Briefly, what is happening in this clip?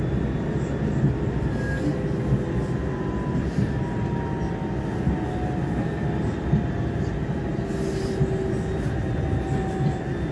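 Electric city tram running along its rails, heard from inside the car: a steady low rumble with a faint whine that slowly falls in pitch.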